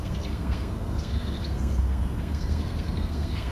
Im Weedengarten, Battenberg (Pfalz), Deutschland - Hotel Hofgut Battenberg. Morning sounds in the garden
Morning sounds recorded from the windowsill on the 2nd floor facing the garden and wood behind the building.
Landkreis Bad Dürkheim, Rheinland-Pfalz, Deutschland, 13 September 2021